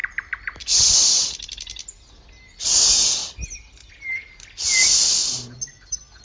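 A voice making a long hushing "shh" sound three times, about two seconds apart. Quick bird-like chirping ticks come in the gaps.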